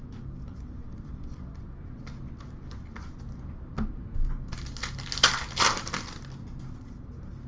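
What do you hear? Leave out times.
Plastic wrapper of an Upper Deck hockey card pack crinkling and tearing as it is opened and handled, in two spells.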